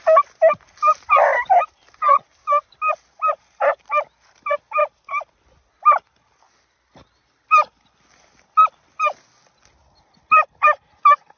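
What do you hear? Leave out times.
Two beagles barking on a rabbit's scent trail.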